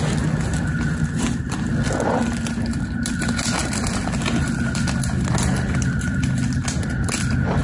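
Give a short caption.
Irregular crunching and crackling of dry leaves, pine needles and twigs underfoot, from walking through woodland undergrowth, over a faint steady hum.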